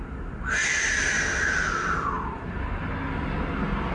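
A person breathing out audibly in one long exhale. It starts suddenly under a second in, then falls in pitch and fades over about a second and a half.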